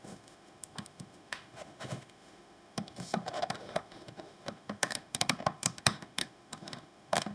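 Steel hook picks clicking and scraping in the keyway of an old ERA two-lever padlock as they are worked in to tension the bolt. Scattered light clicks, then a quicker run of clicks from about two and a half seconds in.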